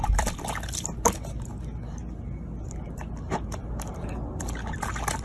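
Water splashing and dripping in a small plastic tub as a corgi puppy stands in it and dips its muzzle: irregular short wet splashes, the sharpest about a second in.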